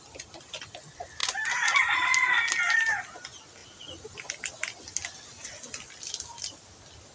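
A rooster crowing once, about one and a half seconds in, a single call lasting about a second and a half that drops in pitch at its end. Faint scattered clicks and taps around it.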